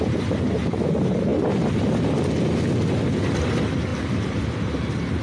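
Wind buffeting the microphone: a loud, steady low rumble that covers everything else.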